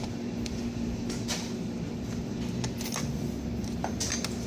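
Scattered light clicks and taps of a hand tool and fittings on car engine parts, at irregular intervals, over a faint steady hum.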